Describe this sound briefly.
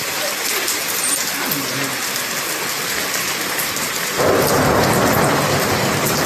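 Heavy rain hissing and pattering on a wet street.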